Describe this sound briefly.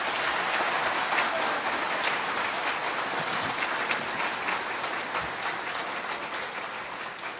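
Audience applauding.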